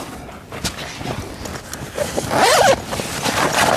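Zipper on a Darche Dusk to Dawn 1400 canvas swag being pulled down to open the end window: a quiet first couple of seconds of handling, then a quick run of the zip about two and a half seconds in, followed by a few light clicks.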